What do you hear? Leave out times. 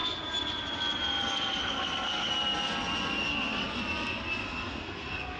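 Airliner engines running, with a high whine that slowly falls in pitch over a steady rushing noise.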